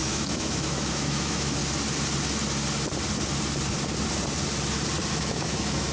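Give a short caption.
Mercury outboard motor running steadily at speed, heard close, with wind buffeting the microphone and the rush of the boat's wake.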